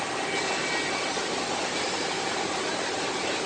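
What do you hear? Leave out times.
Barberan PL 32 profile wrapping machine running steadily as a wooden profile feeds through its rollers: an even mechanical hum with faint whining tones.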